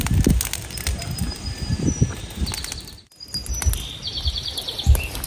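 Outdoor ambience: wind rumbling on the microphone with scattered clicks, and birds chirping high. After a brief drop-out about three and a half seconds in comes a quick run of chirps.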